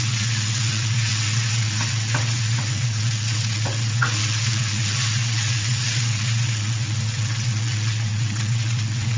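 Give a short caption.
Ground pork sizzling steadily as it fries in a nonstick wok and is stirred with a spatula.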